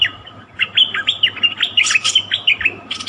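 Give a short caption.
Stripe-throated bulbuls calling in short phrases of rapid chirping notes.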